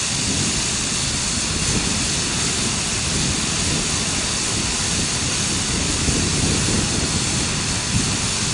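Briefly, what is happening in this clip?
Air hissing steadily out of a 20.8R38 tractor-tyre inner tube as it slowly deflates.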